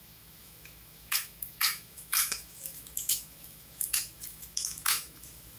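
Clear slime with plastic beads mixed in, pulled by fingers out of a plastic tray: a run of about eight sticky squelching pops over a few seconds, starting about a second in.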